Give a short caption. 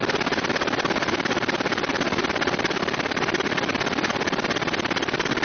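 Steady, loud in-flight noise of a UH-60 Black Hawk helicopter heard from inside the cockpit: rotor and twin turboshaft engine noise with no break or impact.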